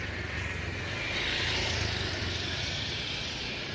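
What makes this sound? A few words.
motor scooter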